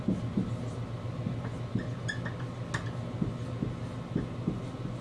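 Marker pen writing on a whiteboard: short, irregular strokes and taps, with one brief squeak about two seconds in and a sharp click a little later, over a steady low hum.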